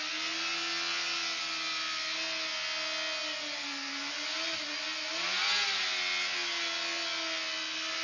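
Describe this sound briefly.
2003 Yamaha YZF-R6's inline-four engine held at high revs through a burnout, its rear tyre spinning on tarmac.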